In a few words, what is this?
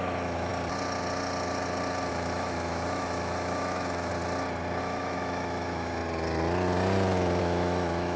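leaf blower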